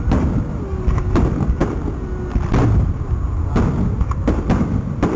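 Aerial firework shells bursting in quick succession, about ten sharp bangs over a few seconds, over a constant low rumble.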